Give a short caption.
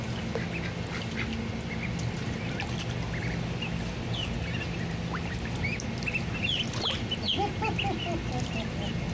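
Ducklings peeping over and over, short high calls throughout.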